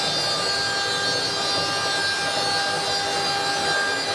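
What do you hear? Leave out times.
Woodworking CNC carving machinery running steadily: a constant motor whine with several steady tones over a hiss.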